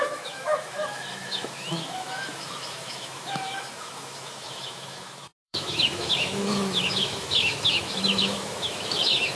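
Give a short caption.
Rural birdsong: small birds chirping and singing throughout.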